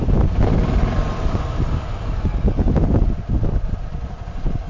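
Tracker OX400 side-by-side's engine running, heard from the driver's seat as a loud, uneven low rumble.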